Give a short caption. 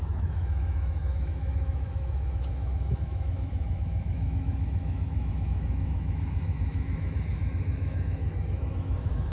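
Steady low rumble of a moving passenger train heard from inside the car.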